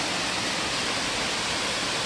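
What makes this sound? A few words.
waterfall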